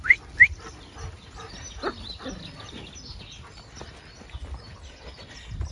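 A flock of Zwartbles sheep and small dogs moving along a muddy track, with soft scattered footfalls. Two short, high, rising squeaks come close together near the start, and a falling cry follows about one and a half seconds in.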